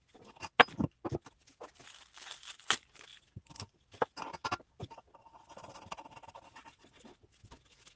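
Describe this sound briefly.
Gloved hands swapping the wheel on a bench grinder with the motor off: a string of irregular clicks and metal knocks mixed with rustling and scraping, with a few brief pauses.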